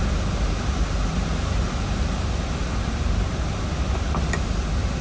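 Strong hurricane wind buffeting a parked car, heard from inside the cabin as a steady rushing noise with a low, uneven rumble.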